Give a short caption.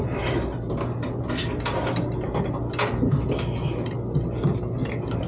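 Irregular metallic clinks, knocks and scrapes of a blower motor and wheel assembly being handled and fitted into the sheet-metal blower housing of a water source heat pump.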